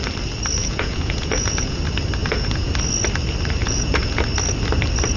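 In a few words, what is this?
cricket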